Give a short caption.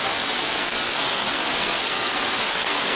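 Heavy thunderstorm rain falling steadily through the tree canopy: an even, unbroken hiss.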